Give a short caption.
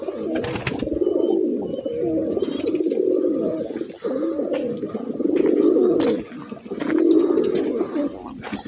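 A flock of lotan pigeons cooing, low rolling coos repeating one after another.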